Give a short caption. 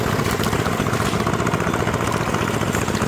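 A steady, low engine drone runs throughout, with scattered short wet squelches and splashes as hands dig through soft mud.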